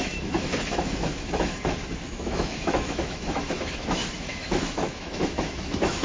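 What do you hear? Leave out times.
Wheels of a Pakistan Railways passenger coach clattering over rail joints and points in a station yard: a steady low rumble broken by many irregular sharp clacks.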